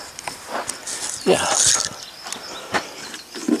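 A man speaking briefly: a drawn-out "yeah" and then "over", with a few faint clicks in the pauses.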